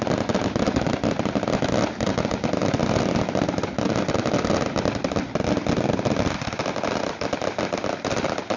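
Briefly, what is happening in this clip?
A dense fireworks barrage: many ground-launched aerial fireworks fire and burst in rapid, overlapping succession.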